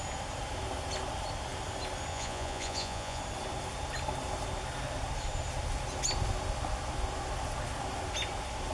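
Scattered short, high, thin call notes and ticks from a flock of American robins feeding on the ground. They sound faint over a steady low background hum.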